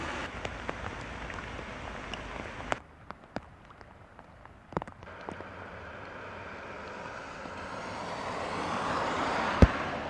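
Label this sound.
rain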